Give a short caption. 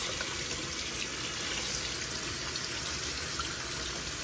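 Kitchen tap running steadily, water splashing onto raw chicken pieces and a stainless steel sink tray as they are rinsed by hand.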